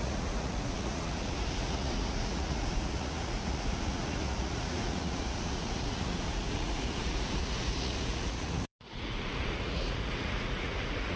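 Loud, steady rushing of water pouring through a dam's open spillway gates and churning into the river below. It breaks off for a moment about eight and a half seconds in, then the rushing resumes.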